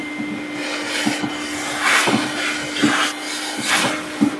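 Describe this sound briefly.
Craftsman shop vac running with a steady hum while its hose nozzle scrapes and clatters over the riveted aluminum hull floor, sucking up mouse-nest debris.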